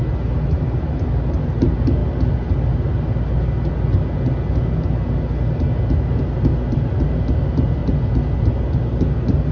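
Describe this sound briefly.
Steady low rumble of background noise, with a faint thin steady tone above it.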